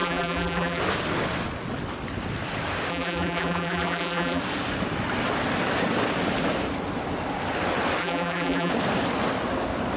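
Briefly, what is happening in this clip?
Strong wind buffeting the microphone over a choppy sea, with waves splashing; the noise swells and eases in gusts.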